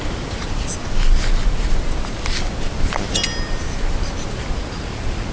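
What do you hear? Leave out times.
Handling noise from a stainless-steel jaw harp and its wooden case: a few scattered light clicks and scrapes.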